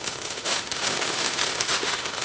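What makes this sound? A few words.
plastic bag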